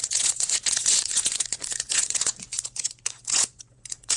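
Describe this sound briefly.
Crinkly plastic wrapper of a hockey card pack being torn and crumpled by hand.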